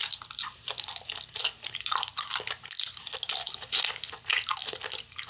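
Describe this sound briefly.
Chewing of a Japanese wagashi sweet.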